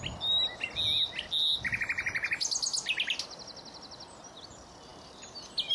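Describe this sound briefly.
Common nightingale singing.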